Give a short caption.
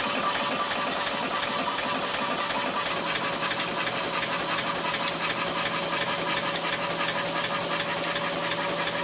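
Burrell showman's steam traction engine running steadily, driving its belt-driven dynamo: a fast, even beat of the engine under a haze of steam hiss.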